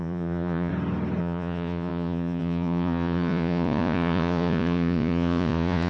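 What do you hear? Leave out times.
Low-flying airplane approaching.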